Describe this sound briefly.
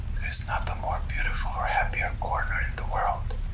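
A person whispering in three stretches of speech, over a steady low rumble from a background fire ambience.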